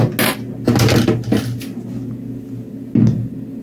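Sharp plastic clicks and knocks of handheld multimeters being handled and set down on a wooden desk: a cluster in the first second and a half and one more about three seconds in, over a faint steady low hum.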